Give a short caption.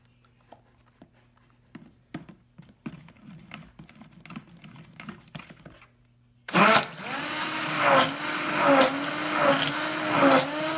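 Hand-held immersion (stick) blender mixing raw soap batter with ground coffee, bringing it toward a thicker consistency.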